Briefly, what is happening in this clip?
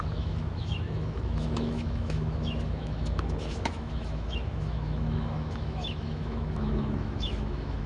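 Tennis rally on a hard court.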